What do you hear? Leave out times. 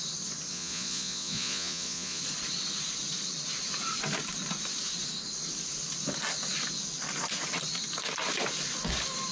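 A steady, high-pitched chorus of insects.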